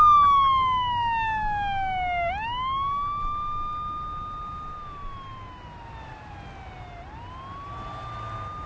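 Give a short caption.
A siren wailing in three slow cycles.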